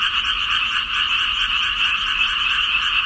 Soundscapes > Nature
Frogs by night in summer. Ansan-si, South Korea. Recorded with an Iphone 6s
croaking, frog, pond